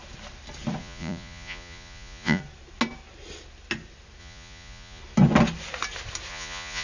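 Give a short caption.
A wooden spatula stirs dried anchovies and almonds in a nonstick frying pan, with irregular scraping, clicking and knocking as the nuts and spatula hit the pan.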